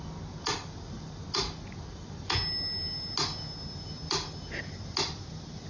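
Mechanical metronome ticking steadily, a sharp click a little under once a second, with a bell ding on one beat about two seconds in that rings on briefly.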